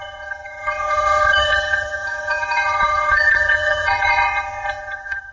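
Chime tones struck one after another, each ringing on and overlapping the others, over a low hum. A brighter strike about three seconds in is the loudest, and the chiming fades away just before the end.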